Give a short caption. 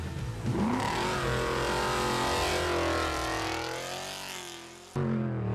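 Off-road racing cars' engines revving hard as they pass at speed, the pitch swinging down and up with gear changes and throttle.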